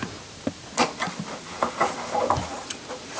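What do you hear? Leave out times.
Hand-work handling noise.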